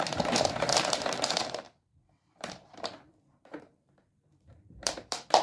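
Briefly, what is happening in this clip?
Rowenta Compact Power canister vacuum cleaner's power cord rewinding into the machine.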